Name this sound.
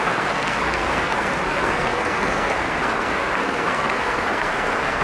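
applause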